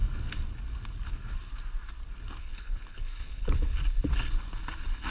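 Mountain bike ridden fast down a dirt forest singletrack: wind rumbling on the helmet-mounted microphone, with the bike's chain and frame rattling and knocking over roots and bumps, and a cluster of sharper knocks a little past halfway.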